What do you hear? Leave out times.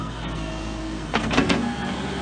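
The diesel engine of a 2017 Case TV380 compact track loader running steadily.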